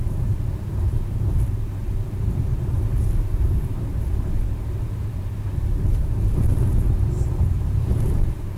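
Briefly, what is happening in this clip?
Car cabin noise at highway speed: a steady low rumble of tyres on asphalt and the engine, heard from inside the car.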